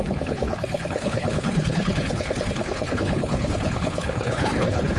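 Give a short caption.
Small fishing boat's engine running steadily with an even rhythm, over a constant rush of wind and sea.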